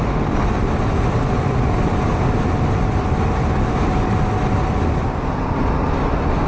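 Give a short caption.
BMW G310 GS single-cylinder motorcycle running at road speed, with a steady rush of wind over the microphone.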